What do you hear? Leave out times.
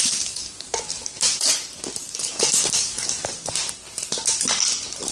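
Plastic wrapping on toy surprise eggs crinkling and tearing in irregular bursts as it is peeled off by hand.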